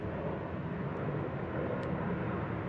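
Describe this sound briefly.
Boeing 777-300ER's twin GE90 turbofan engines during touchdown and landing rollout.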